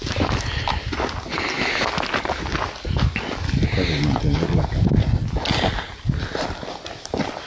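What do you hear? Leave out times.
Footsteps on loose stones and gravel along a rocky trail, a steady run of short crunches with some faint talk.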